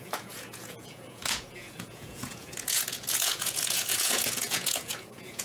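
Foil trading-card pack wrapper crinkling and tearing as it is opened. A couple of light taps come first, then about two seconds of dense crackling starting around three seconds in.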